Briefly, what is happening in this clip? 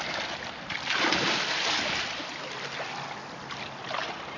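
Water splashing and churning against the boat as a hooked sturgeon thrashes at the surface.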